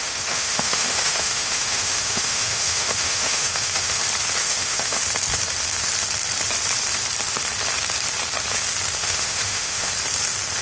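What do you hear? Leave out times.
Hamburger patty frying in a small frying pan: a steady sizzle with the grease popping off the pan in scattered little crackles.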